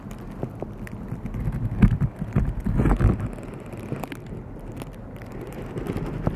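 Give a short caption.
Rustling with scattered light ticks and knocks from a handheld camera being moved about.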